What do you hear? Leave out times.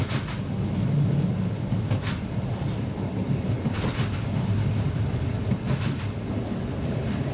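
Passenger train running along the line: a steady low rumble of wheels on rails.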